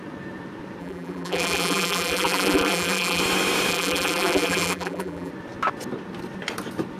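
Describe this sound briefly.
Drill press boring a hole in a small hardwood block.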